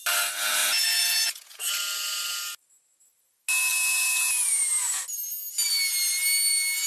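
A quick string of short workshop power-tool sounds, each starting and stopping abruptly, with a brief gap of silence about two and a half seconds in. Just after the gap, a band saw runs with a steady whine as it cuts a curved piece of wood.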